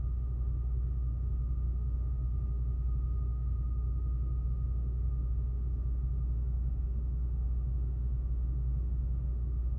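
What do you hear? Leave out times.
Idling semi truck's diesel engine, a steady low rumble with a faint constant high whine above it and no change throughout.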